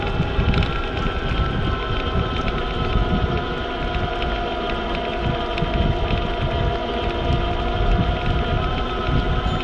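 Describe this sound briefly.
Wind buffeting the microphone of a bike-mounted action camera while riding, with a steady high whine and lower hums from the moving bike.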